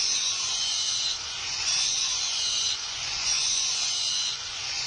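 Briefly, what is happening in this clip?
Electric angle grinder with an abrasive disc grinding a spring-steel blade.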